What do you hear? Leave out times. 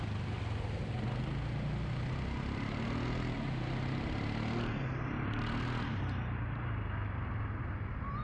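ATV engine running under throttle, its pitch rising and falling as the quad bike is ridden through muddy water, over a steady rushing noise.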